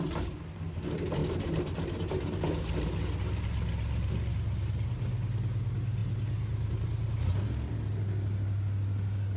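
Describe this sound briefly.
Airboat's big V8 engine running steadily, close behind the seats.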